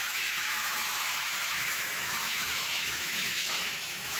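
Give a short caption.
Handheld shower head spraying water onto a wet dog's coat: a steady hiss that shifts as the spray moves over the fur.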